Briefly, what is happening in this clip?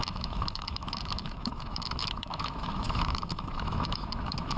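Mountain bike riding on a bumpy dirt trail, heard from a camera mounted on the bike: steady tyre noise with constant small rattles and knocks over the bumps, and wind on the microphone.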